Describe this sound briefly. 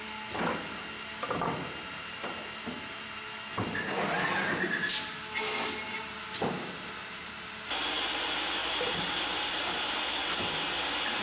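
CNC boring and routing machine working wooden parts.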